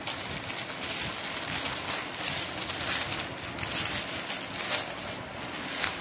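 Plastic and brown paper parcel wrapping rustling and crinkling as it is torn open by hand, a steady run of crackles and small snaps.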